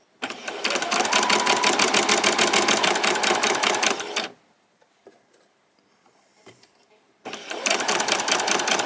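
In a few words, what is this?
sewing machine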